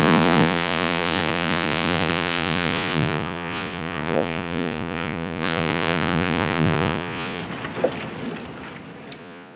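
Airplane crash explosion and fire. A sudden loud blast at the start dies down over a few seconds into crackling with scattered pops. A second loud rush of flames comes about five and a half seconds in and fades away near the end.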